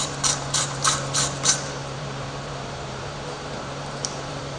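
Hand ratchet with a 13 mm socket clicking in even strokes, about three clicks a second, as it backs out a coolant reservoir bolt; the clicking stops a little under two seconds in. After that only a faint steady hum and one light tick.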